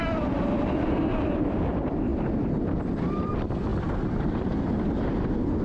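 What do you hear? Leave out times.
Ride on an inverted steel roller coaster: steady rush of wind over the microphone and the train running on the track.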